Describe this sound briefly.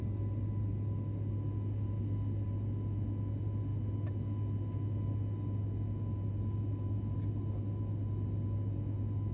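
Steady engine drone inside a jet airliner's cabin during the climb after takeoff: a deep, even hum with a thin steady tone above it.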